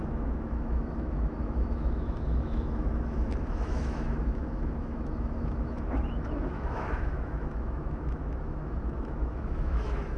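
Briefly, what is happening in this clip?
Car cruising on a wet highway, heard from inside the cabin: a steady low rumble of engine and tyres.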